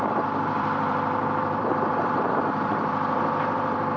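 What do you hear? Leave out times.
A steel trawler's inboard engine running steadily while under way, a constant even hum with no change in speed.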